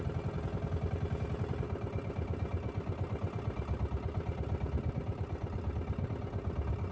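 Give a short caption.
Engine of a motorized outrigger fishing boat running steadily under way, a fast, even pulsing hum.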